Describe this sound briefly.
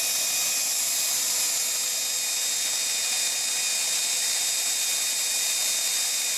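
Cordless drill running continuously at a steady speed with a sanding drum in its chuck, grinding down a small part held against the drum in a pair of side cutters.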